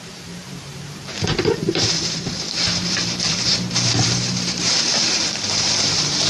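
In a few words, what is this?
plastic bag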